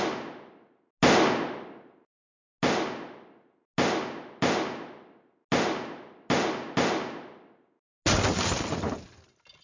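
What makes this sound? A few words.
impacts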